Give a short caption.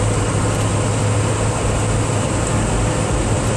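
Scania R620's V8 diesel engine running steadily, heard inside the cab as an even low drone, with road noise from the tyres on the snowy surface.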